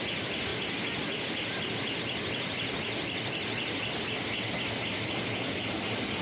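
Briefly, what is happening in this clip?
Jain H100 New automatic high-speed paper cup making machine running, a steady, fast, rhythmic mechanical clatter.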